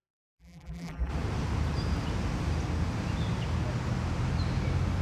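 Silence, then about half a second in an outdoor background fades in: a steady rush of noise over a low steady hum, with a few short high bird chirps.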